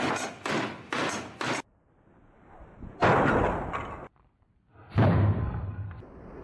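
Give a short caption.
A run of loud, sudden crashing impacts, like heavy blows smashing objects. There are about ten in all.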